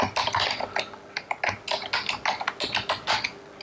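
Computer keyboard being typed on: a quick, uneven run of faint key clicks as two words are entered into a form.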